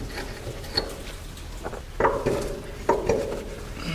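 Steel wheel-clamp hardware and a wrench on a Farmall 656 rear wheel center clinking and clanking as the clamps are worked loose, with a few separate metal knocks.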